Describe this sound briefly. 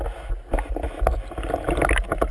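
Water splashing hard and irregularly as a hooked carp thrashes at the surface and is scooped into a landing net, close to the microphone.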